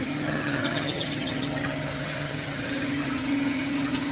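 Steady mechanical hum with a held low tone, with a few faint light ticks about a second in and again near the end.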